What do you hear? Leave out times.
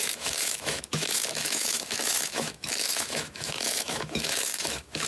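Hands kneading slime. First comes crunchy foam-bead slime crackling densely as it is squeezed.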